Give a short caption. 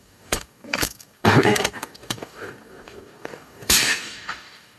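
Hatsan Escort .22LR bolt-action rimfire rifle firing.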